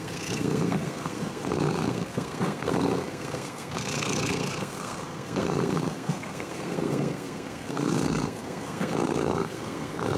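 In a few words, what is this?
cat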